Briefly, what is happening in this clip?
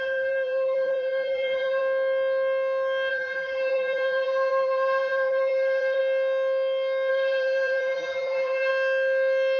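American Signal T-128 rotating outdoor warning siren sounding its steady alert signal: one loud, unbroken tone held at a constant pitch.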